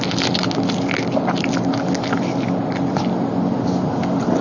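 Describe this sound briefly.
A cat chewing a raw day-old chick, crunching through its small bones.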